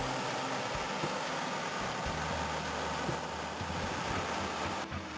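Claas Lexion 570 combine harvester running steadily under load while harvesting, with a tractor's engine alongside. The sound changes abruptly a little before the end.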